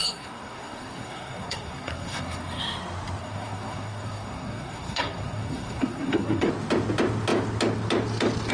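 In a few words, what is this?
ratchet wrench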